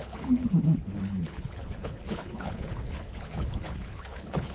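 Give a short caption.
Small waves lapping and slapping against the hull of a small sailboat under way, with wind buffeting the microphone.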